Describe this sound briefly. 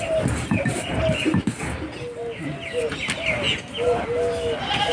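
Birds calling in short, repeated arching notes.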